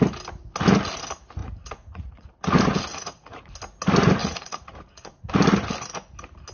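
Pull-starting a 3800-class two-stroke chainsaw with the choke closed: the recoil starter cord is yanked about five times, roughly one pull every second and a half, and the engine does not fire. The fuel needle is set less than one turn open, which the mechanic says is too lean for the fuel to draw.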